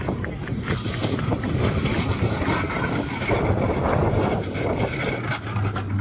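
Rally car engine running hard while the car slides and spins, its tyres smoking, with a high tyre squeal in the middle and wind buffeting the microphone.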